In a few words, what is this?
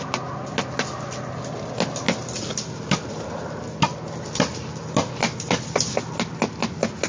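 knocking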